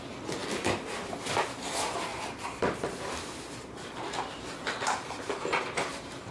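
Cardboard shipping box being opened and handled, the flaps and a cardboard packing insert rustling and scraping, with several sharp knocks and taps.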